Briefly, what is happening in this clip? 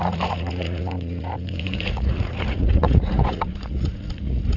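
Airsoft electric rifles firing in rapid full-auto bursts, a fast rattle of shots in runs with short pauses between them.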